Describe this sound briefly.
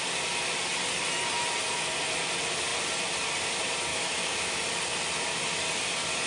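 Band sawmill blade ripping lengthwise through a wadang (Pterospermum javanicum) cant: a loud, steady sawing noise with a high whine running through it.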